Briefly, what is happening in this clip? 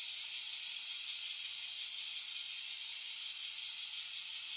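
Insects droning steadily in the undergrowth, a continuous high-pitched, hiss-like buzz.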